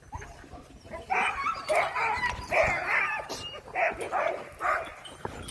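Sled dogs whining and yipping in a string of short, high calls, starting about a second in.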